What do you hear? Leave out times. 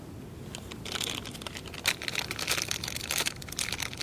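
Rustling and crinkling of kit being handled and rummaged through.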